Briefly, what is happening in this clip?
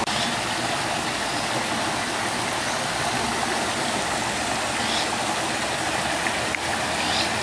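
Steady rush of running water.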